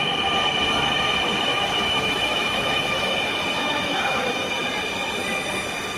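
Metro train at the platform: a steady high whine made of several tones over a rumbling hiss, slowly fading and cutting off near the end.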